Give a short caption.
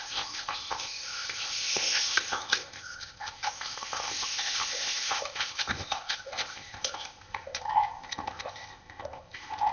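Wooden hand percussion rattling and clicking.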